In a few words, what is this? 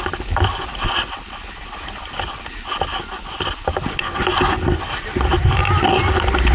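wind noise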